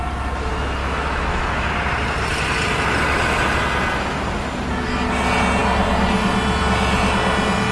Viggiù VA, Italia - traffic jam
viggiu beautiful city